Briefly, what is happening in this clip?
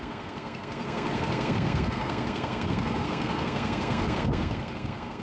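Tortoise shells knocking together in a rapid, uneven run of clacks during mating, with a couple of short breaks.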